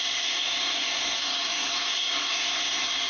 Sound effects > Objects / House appliances
TOOLPowr-Samsung Galaxy Smartphone, CU Circular Saw, Start, Run, Stop Nicholas Judy TDC
A circular saw starting, running and stopping.